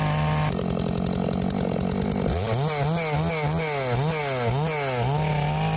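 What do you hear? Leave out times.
Farmertec G660 two-stroke chainsaw being started.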